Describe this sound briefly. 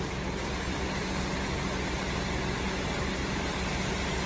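Heavy fire-engine diesel running steadily, a constant low rumble and hum, as the pumper supplies the charged hose line.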